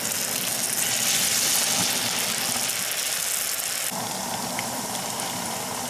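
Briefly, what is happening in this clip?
Vegetable balls deep-frying in a wok of hot oil, the oil sizzling loudly and steadily as the batter cooks.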